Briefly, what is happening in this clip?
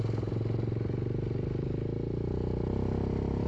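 Sport motorcycle engine running steadily while riding.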